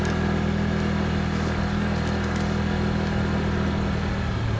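A vehicle's engine running slowly, a steady low hum; its note drops a little about four and a half seconds in.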